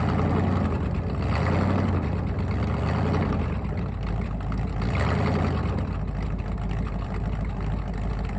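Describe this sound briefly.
Ford 302 small-block V8 running through its exhaust during a cold-start warm-up. The engine speed rises and falls a few times as the throttle is worked to keep the cold engine running.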